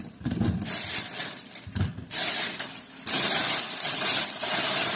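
Thin plastic shopping bag crinkling and rustling in spurts as apples are pulled out of it, fuller in the second half.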